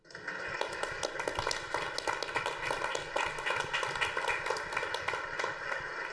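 Applause from a small group clapping hands, starting about half a second in and keeping up steadily.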